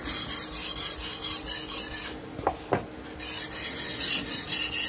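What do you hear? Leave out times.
Steel blade of a Damascus chef knife stroked back and forth across a Shapton Kuromaku 2000-grit whetstone, a rapid scraping rasp. It comes in three bouts with two short pauses. This is a light resharpening of an edge that is not badly dull.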